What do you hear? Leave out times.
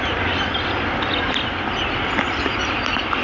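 Steady hiss of rain.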